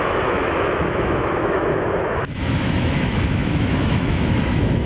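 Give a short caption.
Airliner jet engines running loud and steady on a snow-covered runway.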